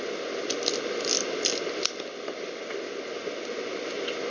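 Lomo LC-A's one-way film-advance and frame-counting mechanism worked by hand: about six quick, faint ratchet clicks of small metal parts in the first two seconds, then quiet.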